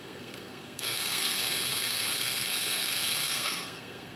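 Small cordless power driver running for about three seconds, with a mechanical whirring and ratcheting as it unscrews the nut that holds a fluorescent light ballast in place. It starts abruptly and stops short.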